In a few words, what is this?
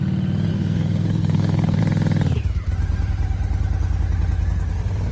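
motorcycle engine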